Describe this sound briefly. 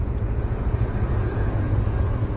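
Motor scooter idling while stopped, a steady low rumble, with traffic passing on a wet road.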